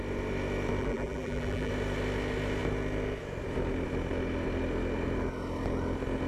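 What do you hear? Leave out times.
Motorcycle engine running steadily under way.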